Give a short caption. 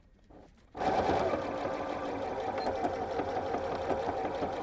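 Janome computerized sewing machine running a straight top-stitch, starting and stopping in short spells.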